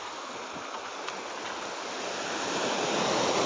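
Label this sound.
sea waves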